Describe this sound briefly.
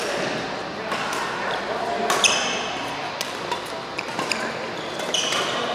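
Badminton doubles play: sharp racket strikes on the shuttlecock and players' footfalls on the court, scattered throughout, with indistinct voices in the hall.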